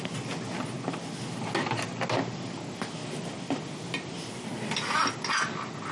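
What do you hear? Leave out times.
Handling noise on an electrical test bench: a scattered series of light clicks, taps and rubs as gloved hands move test leads and touch the meters and a control knob.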